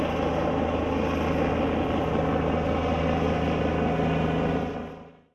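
Air-ambulance helicopter in flight: a steady rotor and engine sound, fading out about four and a half seconds in.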